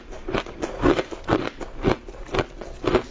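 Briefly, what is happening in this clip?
Biting and chewing a slab of refrozen shaved ice: dense, continuous crunching and crackling of ice between the teeth.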